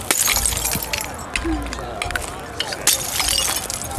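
Glass breaking and crunching, with shards clinking: a run of sharp cracks, the loudest about a third of a second in and again about three seconds in.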